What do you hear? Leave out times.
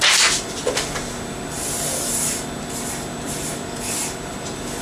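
Art supplies being handled at a table: a spiral sketchbook's pages rustling and objects rummaged in a supply box, with scattered knocks and clatters over a faint steady hum.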